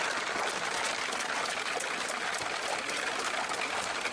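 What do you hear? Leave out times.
Horse-drawn carriage rolling along, its wheels and body making a dense, steady rattling crackle full of small clicks.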